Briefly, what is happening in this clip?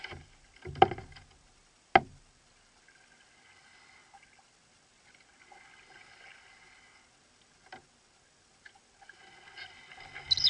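Canoe being paddled: irregular paddle strokes splashing and swishing in the water, with water trickling off the blade between strokes. A few sharp knocks stand out.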